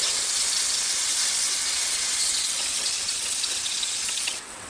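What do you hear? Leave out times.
Paint being sprayed onto a miniature figure in hissing bursts. There are three short bursts.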